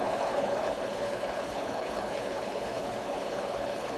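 Steady low background hiss with no distinct events.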